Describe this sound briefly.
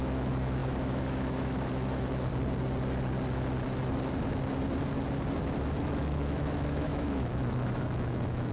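BMW R1150GS Adventure's air-cooled boxer twin running at a steady cruise on gravel, over a wash of tyre and wind noise.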